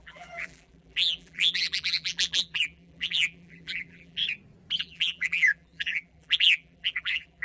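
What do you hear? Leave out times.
A caged red-whiskered bulbul calling over and over in short, sharp chirps that come in quick runs.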